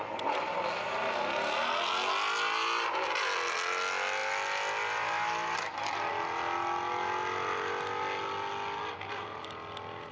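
A 2020 Ford Mustang GT's 5.0-litre V8 at full throttle on a drag-strip launch, climbing in pitch through the gears with upshifts about three, five and a half and nine seconds in, and fading as the car pulls away down the track.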